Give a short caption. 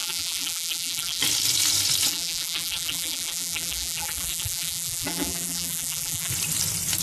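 Green chillies, garlic and cumin seeds sizzling in hot oil in a frying pan as they are tempered, stirred now and then.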